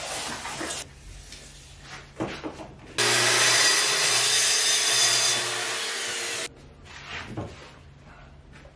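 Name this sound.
power tool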